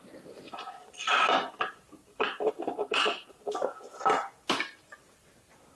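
Several short clinks, knocks and rattles of a carbon bicycle fork, handlebar and cables being handled as the fork's steerer is fitted up into the frame's head tube.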